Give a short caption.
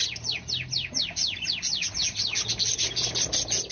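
A flock of budgerigars chattering and warbling: a dense, unbroken run of rapid high chirps and short whistled sweeps.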